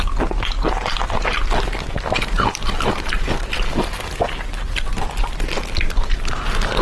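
Large chili-sauce-coated prawns being pulled apart and peeled by plastic-gloved hands: the shells crack and crackle in a quick, irregular run of small snaps.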